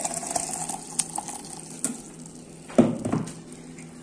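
Hot water poured from a kettle into a glass jug of whole sumac berries, the filling note rising slowly in pitch until the pour stops about one and a half seconds in. About two and a half seconds in comes a single short knock, the loudest sound here.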